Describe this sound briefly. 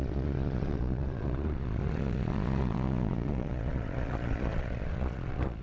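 Peugeot Metropolis three-wheeled scooter being ridden, its engine running under a steady low rumble of wind on the camera.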